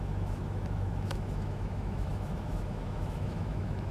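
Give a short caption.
Steady low rumble of a car driving, heard from inside the cabin, with no change in pitch or loudness.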